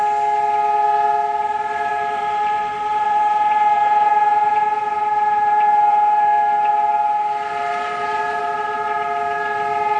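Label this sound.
siren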